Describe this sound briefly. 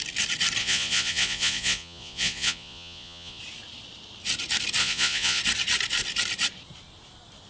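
Carrots being grated on a metal cone grater.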